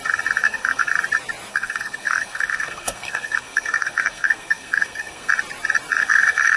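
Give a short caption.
RBGT-62 Geiger counter clicking fast and irregularly through its audio output, the clicks running together into a tinny crackle with brief gaps. It is counting radioactive contamination in dust wiped from a CRT TV, at a rate above background.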